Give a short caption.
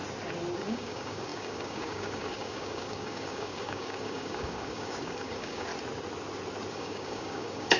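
Vegetables boiling in a steel pot, a steady bubbling hiss, while a masher crushes and mixes them. The masher gives a few sharp knocks against the pot.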